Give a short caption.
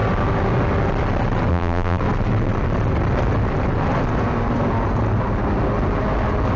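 Spec Miata race car's four-cylinder engine running hard at race speed, its pitch rising and shifting with the gears, over loud wind and road noise heard from inside the car.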